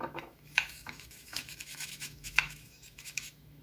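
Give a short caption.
Scattered small clicks and taps of hard plastic being handled: the green plastic body of a washing machine's inlet solenoid valve, taken apart for descaling.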